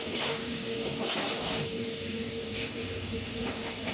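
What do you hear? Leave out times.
Steady hiss and hum from a gas stovetop, broken by two clatters of cookware.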